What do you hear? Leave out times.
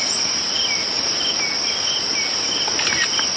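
Steady, high-pitched chorus of crickets and other night insects.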